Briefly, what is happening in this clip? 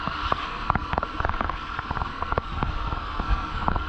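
Riding a motorcycle: wind rushing and buffeting on the microphone in gusts, over a steady low rumble of engine and road noise.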